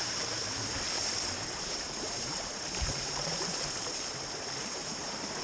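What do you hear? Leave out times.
Fast water rushing and breaking around a sea kayak's bow as it surfs a standing wave, heard close to the water surface, with a few brief splashes and knocks.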